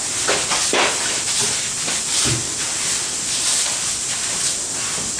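Bristle brushes swishing faintly as tung oil is brushed onto carved wood, with a sharp tap about half a second in.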